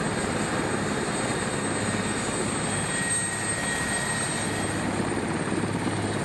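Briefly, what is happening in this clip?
Denel Rooivalk twin-turboshaft attack helicopter running on the ground: a dense, steady rotor and engine noise with a thin high turbine whine.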